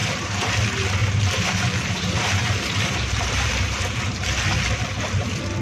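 Gloved hands tossing dressed pennywort leaves in a stainless steel bowl: continuous wet rustling of leaves and crinkling of thin plastic gloves.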